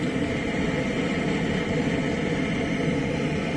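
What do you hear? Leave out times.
Petrol blowtorch burning with a steady roar, with a couple of faint clicks from a knife working a singed moose lip.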